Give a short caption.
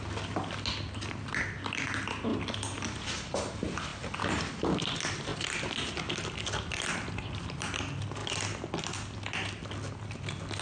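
Several 40-day-old kittens crunching dry kibble, a quick irregular run of small crunches and clicks. They are newly weaned onto dry food.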